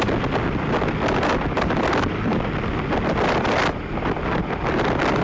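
Loud wind buffeting the microphone of a camera on a moving motorcycle at road speed, a steady rushing roar with irregular gusts that drowns out the engine; it eases briefly about four seconds in.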